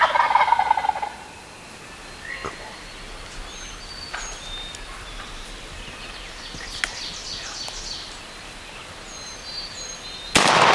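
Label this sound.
turkey, shotgun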